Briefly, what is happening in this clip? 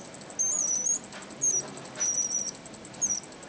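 Jaquet Droz Charming Bird singing-bird automaton wristwatch warbling.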